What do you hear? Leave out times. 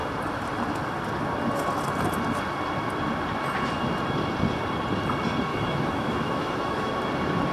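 Electric commuter train running along an elevated viaduct: a steady rumble of wheels on rail.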